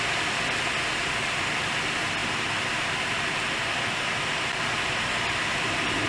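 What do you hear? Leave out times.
Heavy rain pouring steadily in a severe thunderstorm, an even dense hiss.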